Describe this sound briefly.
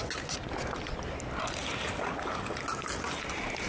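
Kitchen work: scattered light clicks and knocks over a steady low hiss.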